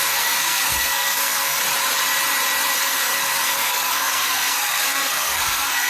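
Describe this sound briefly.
Conair Cord-Keeper 1875-watt travel hair dryer running steadily on its low heat setting, blowing onto wet hair: a loud, even rush of air with a faint steady whine.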